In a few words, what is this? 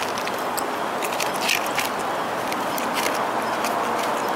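cat eating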